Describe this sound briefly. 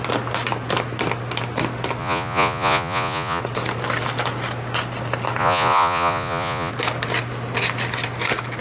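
Origami paper being folded and creased by hand: faint, irregular crinkling and crackling of the paper as the fingers press and shift the folds.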